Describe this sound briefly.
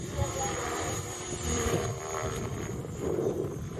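Align T-Rex 550E electric RC helicopter flying 3D aerobatics: a high, thin motor whine that wavers in pitch and a lower rotor hum, swelling and fading as the model manoeuvres.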